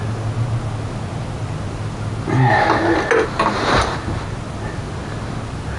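Metal clinks and knocks of hand tools and bolts as the front bumper is fastened onto a mobility scooter's frame, with a sharp click about three seconds in, over a steady low hum.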